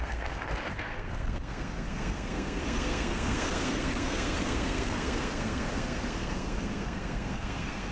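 Loud, steady rush of wind over the microphone of a camera mounted on a radio-controlled glider. It comes up suddenly as the tow plane pulls the glider off the grass and up into its climb on the tow line.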